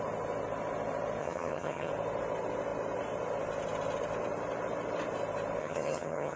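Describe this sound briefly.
Diesel engines of a John Deere tractor pulling a loaded trolley and a JCB 3DX backhoe loader running steadily.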